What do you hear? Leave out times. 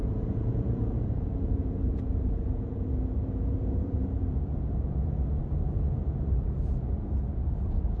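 Road noise inside a moving car: a steady low rumble of engine and tyres.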